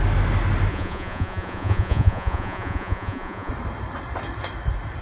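Kominato Railway KiHa diesel railcar running away along the track, its low engine and wheel rumble fading steadily, with a few faint clicks of wheels over rail joints. A louder thump comes right at the end.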